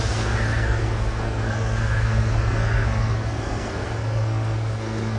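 Steady low droning hum under a windy hiss, with a few faint wavering high tones in the first three seconds.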